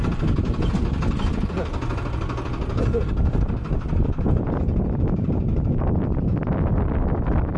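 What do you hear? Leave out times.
Tractor engine running steadily under a heavy low rumble, heard from on board while the tractor is moving.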